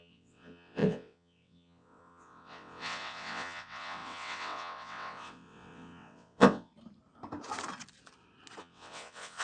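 Just-boiled water poured from a stainless steel kettle into a plastic bowl of dry macaroni, a steady pour lasting a few seconds, with a sharp metal clink before and after it. Near the end, a paper packet crinkles as it is torn open.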